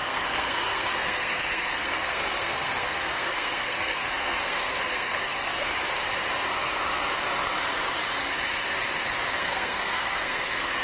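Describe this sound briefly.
Handheld gas torch burning with a steady hiss, its flame held on a pump motor's shaft sleeve to heat it and soften the Loctite that holds the sleeve on the shaft.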